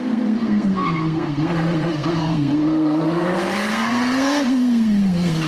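Osella PA9/90 sports prototype's racing engine revving up and down hard through a cone slalom, its pitch climbing for over a second and then dropping sharply about four seconds in.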